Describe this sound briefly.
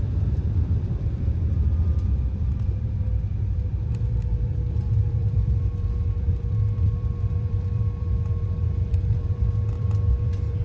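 Cabin noise of an Embraer 175 rolling out on the runway after landing: a steady low rumble from its CF34 turbofans and the rolling wheels, with a faint engine whine.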